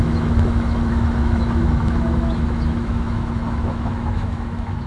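Steady low mechanical rumble with a constant hum, like a motor or distant traffic, with a few faint high chirps. It begins to fade out near the end.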